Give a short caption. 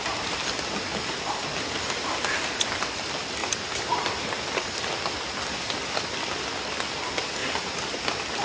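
Light rain falling steadily on wet stone and leaves, with scattered fine ticks of individual drops.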